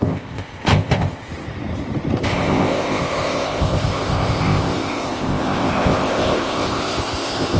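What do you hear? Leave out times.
A wheelie bin clatters and knocks a few times as it is handled at the back of a refuse truck while the truck's engine runs.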